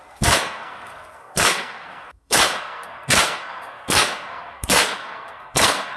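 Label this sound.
rifle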